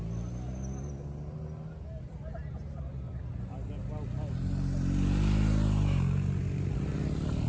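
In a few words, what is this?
road vehicle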